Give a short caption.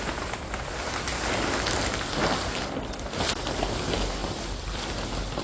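Old polythene polytunnel cover being dragged off its frame.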